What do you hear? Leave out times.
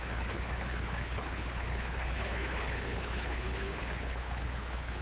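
Steady hiss and low hum of an old film soundtrack.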